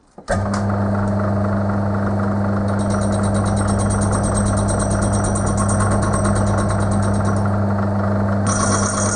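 Metal lathe switching on under half a second in and running with a steady loud hum. From about two and a half seconds in, a fast, even high-pitched pattern is added, which fits the carbide insert tool cutting the spinning zamak-12 faceplate rim.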